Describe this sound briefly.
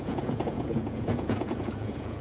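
Narrow-gauge train running along snowy track, its wheels clattering with irregular clicks over the rails.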